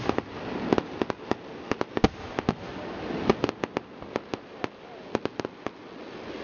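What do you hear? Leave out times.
Aerial fireworks going off.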